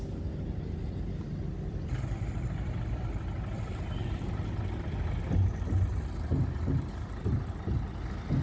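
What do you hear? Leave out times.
Hino FG8J dump truck's diesel engine running steadily while the tipper body is brought down.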